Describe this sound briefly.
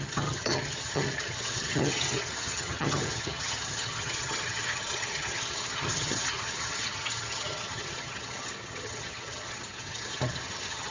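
Silicone spatula stirring a saucepan of chocolate mirror-glaze mixture (water, oil, sugar and cocoa) heating on a gas burner, with a steady faint hiss as it comes up towards the boil. A few short knocks of the spatula against the pan.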